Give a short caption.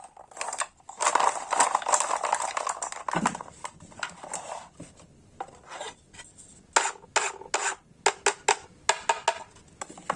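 Toy food set being handled: a wooden toy knife, toy fruit and vegetable pieces and a plastic cutting board knock, click and scrape against each other and a wooden tray in irregular bursts.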